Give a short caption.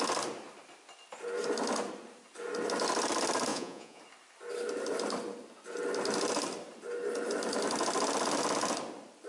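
A straw-hat sewing machine stitching plaited straw braid into a hat.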